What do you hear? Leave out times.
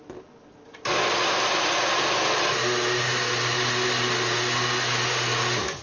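Osterizer blender motor grinding soaked urad dal into idli batter.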